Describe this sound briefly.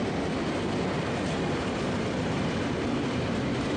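Mixed freight train of tank wagons and covered wagons rolling past close by: a continuous loud rumble of wheels on rail with clickety-clack over the rail joints.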